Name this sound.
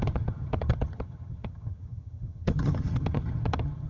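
fireworks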